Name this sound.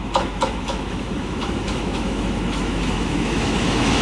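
freight train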